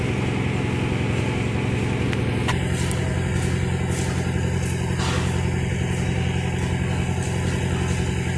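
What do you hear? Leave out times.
A steady low engine hum, shifting in tone a few times, with a few faint clicks.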